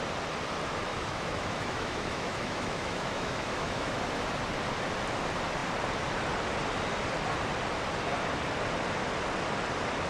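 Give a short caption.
Steady, even rushing outdoor background noise.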